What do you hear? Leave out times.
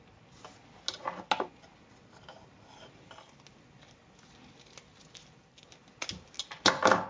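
A handheld wire stripper working on the insulated wires of a motor wire harness: sharp clicks and snips in a few short clusters.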